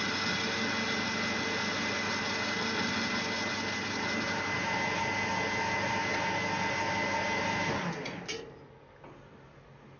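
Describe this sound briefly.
Metal lathe running steadily while turning the diameter of a cylinder end cap held on an arbor.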